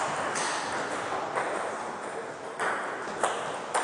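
Table tennis balls clicking off bats and tables, irregular sharp pings from rallies at several tables.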